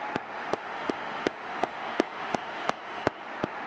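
Large indoor audience applauding, with sharp single claps standing out evenly, about three a second, over the steady wash of clapping.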